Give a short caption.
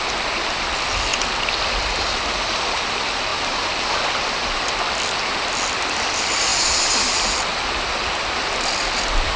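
Shallow river running over a stony bed: a steady rush of water.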